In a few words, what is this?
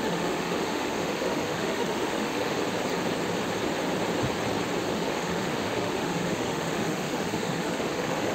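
background noise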